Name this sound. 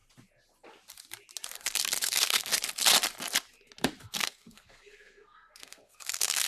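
card pack wrapper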